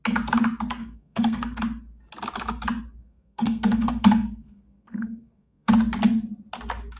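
Computer keyboard typing in about six short bursts of keystrokes, with brief pauses between them.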